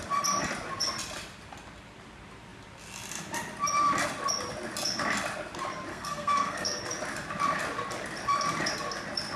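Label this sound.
silk reel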